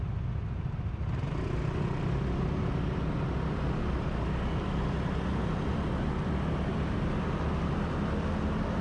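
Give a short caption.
Engine and road noise from riding through city traffic: a steady low rumble.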